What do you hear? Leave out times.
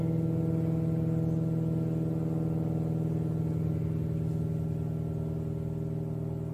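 Propeller airplane droning overhead, a steady pitched engine hum with a fast flutter, slowly fading as it moves away.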